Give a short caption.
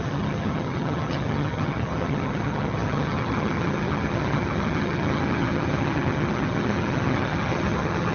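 Street traffic.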